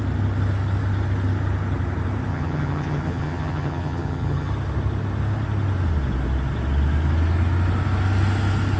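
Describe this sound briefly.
Small crawler bulldozer's diesel engine running steadily as it pushes wet soil.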